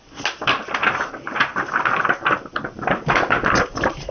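A paper notebook handled close to the microphone: its pages and cover rustle and click in an irregular, crackly run.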